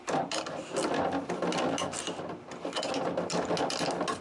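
Hand ratchet with a half-inch socket clicking in quick runs, with short pauses, as the bolts of a 47RE/48RE transmission front pump are run down snug.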